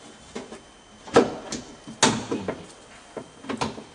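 Metal window-regulator parts knocking and clicking against the inside of a BMW E46 car door as they are fitted by hand. Two louder knocks come about a second and a half and two seconds in, each ringing briefly, with lighter clicks around them.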